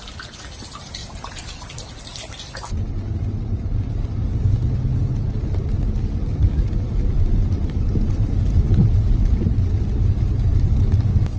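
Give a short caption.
A car driving on a wet, slush-covered road, heard from inside the cabin: a steady low rumble of engine and tyres.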